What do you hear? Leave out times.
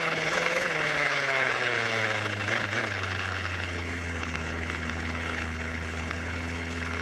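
HPI Baja 5B SS RC buggy's small two-stroke petrol engine, heard from on board, running steadily at speed. Its pitch rises a little.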